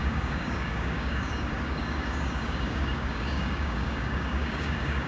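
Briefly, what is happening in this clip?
Low, steady rumble of a GE Dash-9 diesel locomotive running.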